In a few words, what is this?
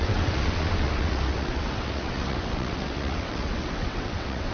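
wind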